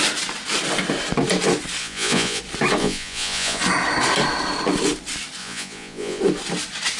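Paper towel rustling and rubbing as excess grease is wiped off, with scattered light clicks and taps of small parts being handled.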